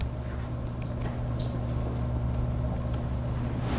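Steady low electrical hum over a faint hiss, with a few faint clicks: the room tone of a lecture hall's sound system.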